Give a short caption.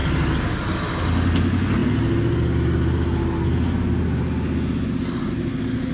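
Four-wheel-drive ute engines crawling up a rough dirt track at low speed, the revs rising and falling as the vehicle works over the ruts.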